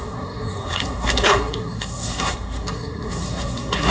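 Jeep Cherokee XJ's header panel being wiggled back into place by hand, giving a few short knocks and clicks, the loudest about one and a half seconds in, over a steady low hum.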